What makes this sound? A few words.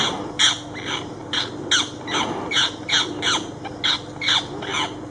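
bird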